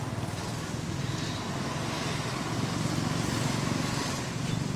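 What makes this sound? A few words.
background rumble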